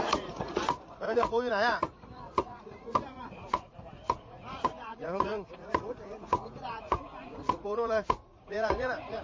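Repeated hand-hammer blows on concrete, a sharp clack with a short metallic ring just under twice a second, keeping a steady rhythm. A wavering, voice-like pitched sound carries on between the blows.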